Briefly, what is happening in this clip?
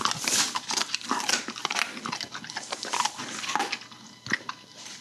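German shepherd dog snuffling and chewing.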